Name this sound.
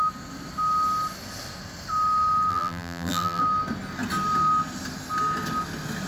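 backup alarm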